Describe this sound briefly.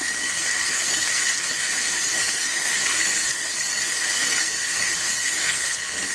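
Kitchen faucet running steadily into a stainless steel sink, the stream splashing over a hand and a makeup brush being rinsed under it.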